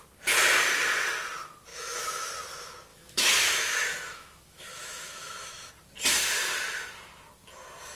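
A person breathing deeply and slowly during a stretching exercise: three loud breaths that start suddenly, about three seconds apart, each followed by a quieter breath.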